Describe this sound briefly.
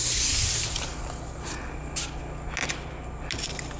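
Gloved hands handling PVC conduit and fittings in a dirt trench.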